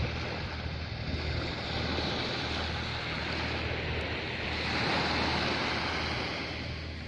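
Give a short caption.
Small sea waves washing up on a sandy beach.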